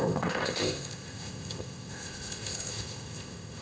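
A few sharp metal clicks and knocks in the first second as a steel tool holder with a threading insert is handled and seated on a lathe's quick-change toolpost, then quiet.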